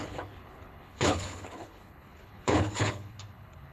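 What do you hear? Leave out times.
A shovel working heavy, wet, sandy dirt out of a bin.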